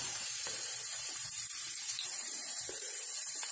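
Battered oysters frying in a pan of hot oil: a steady sizzle with an occasional small pop.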